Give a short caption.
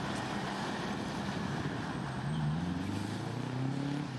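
Heavy lorries and cars going round a roundabout: steady, loud traffic noise with the diesel engines of articulated lorries pulling through.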